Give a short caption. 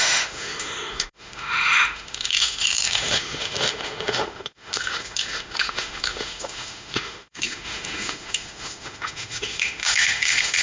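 Close-miked eating of pani puri: crisp, hollow puri shells cracked open with the fingers, bitten and chewed, giving irregular crunches and crackles, some louder than others.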